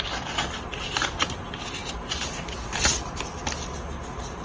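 Paper banknotes rustling and flicking as a stack of dollar bills is handled and slipped into a binder envelope, with a string of short crisp rustles and a fuller rustle about three seconds in.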